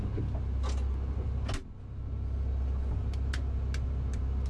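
A steady low hum with one sharp knock a little under two seconds in, after which the hum dips briefly and returns. Several light clicks follow near the end as an egg and metal kitchen tongs are handled.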